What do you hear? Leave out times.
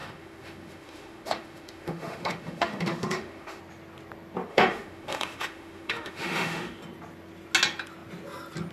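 Irregular metal clinks, taps and scraping as a comb busbar is handled over a steel distribution board and set against the terminals of miniature circuit breakers.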